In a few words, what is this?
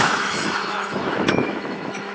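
gunfire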